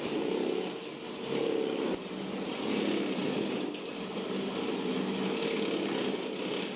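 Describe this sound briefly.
An electric-motor, belt-driven chaff cutter running under load, its blades chopping dry straw fed in by hand. A steady mechanical drone with a dense crackle of cutting over it.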